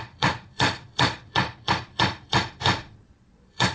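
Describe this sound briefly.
A hammer driving a nail.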